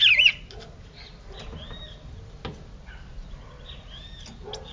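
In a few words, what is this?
songbird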